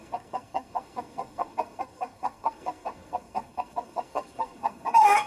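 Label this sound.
chicken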